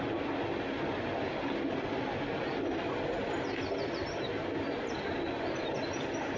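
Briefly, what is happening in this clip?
Steady rush of a small mountain stream and its little waterfall, an even noise with no change in level.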